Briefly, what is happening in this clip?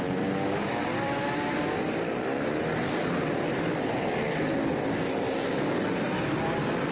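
A pack of short-track racing motorcycles circulating together, several engines overlapping and rising and falling in pitch as the riders accelerate and back off around the oval. The sound is heard inside a large enclosed hall.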